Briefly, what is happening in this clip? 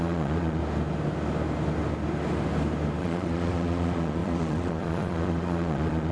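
Fishing boat's engine running at a steady, even pitch, with wind on the microphone and the rush of water.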